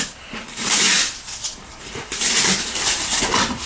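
A cardboard shipping box being torn open: a sharp rip of packing tape about a second in, then rustling of cardboard flaps and contents being handled.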